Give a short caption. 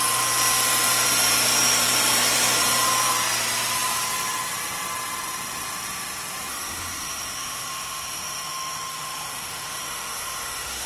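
Walkera Lama 400 coaxial electric RC helicopter in flight: a steady high whine from its electric motors over the whir of its two stacked rotors.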